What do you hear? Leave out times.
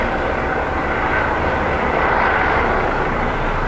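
Police helicopter flying overhead, with a steady low drone from the rotor and engine.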